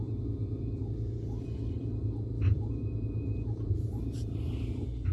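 Steady low background hum with a few faint, short clicks.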